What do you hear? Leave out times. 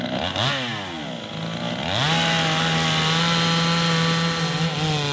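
Two-stroke chainsaw cutting into the base of a thick mangium trunk, its engine speed rising and falling over and over as the bar bites, with a stretch held steady at full throttle.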